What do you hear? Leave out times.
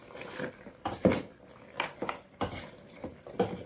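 Wooden spatula stirring chunks of lamb in a metal cooking pot, with irregular knocks and scrapes against the pot's side and bottom.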